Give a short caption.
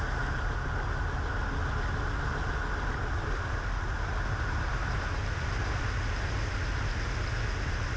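Wind rushing over the GoPro's microphone as a road bike descends at speed: a loud, steady low rush.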